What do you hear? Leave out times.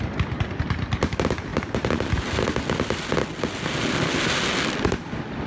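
Fireworks display: a fast run of sharp bangs from launches and bursts.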